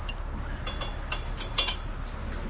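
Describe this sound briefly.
Steel tow-truck wheel-lift parts clinking and knocking as pins and lift cups are handled and swapped, over a steady low engine rumble.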